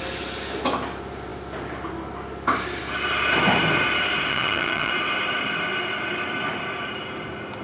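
Mizuma Railway 1000 series electric train standing at a station, heard from inside a car: two knocks, the sharper one just under two and a half seconds in, then a steady high-pitched whine from the train's equipment until it begins to pull away near the end.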